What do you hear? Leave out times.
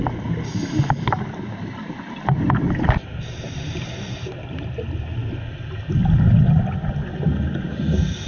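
Scuba diver breathing through a regulator underwater.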